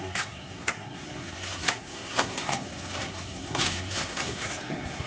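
Crinkling and rustling of white packing wrap pulled off a bathroom fitting by hand, a run of short, irregular crackles.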